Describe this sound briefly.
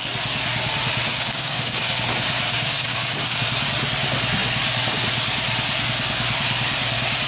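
Overhead-drive sheep-shearing handpiece running steadily as it cuts through the fleece: a continuous hissing whir over a low hum.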